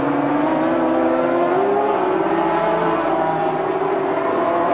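Racing sidecar outfit's two-stroke engine running at high revs on the track, a steady engine note that rises slowly in pitch and then levels off.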